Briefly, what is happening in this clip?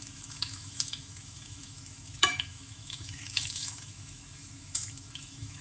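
Bacon fat sizzling and crackling faintly in a nonstick frying pan, with a few sharper clicks and pops as a metal fork lifts the strips out.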